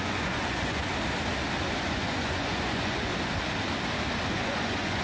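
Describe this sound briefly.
Waterfall on the Willow River: falling water making a steady, unbroken rush.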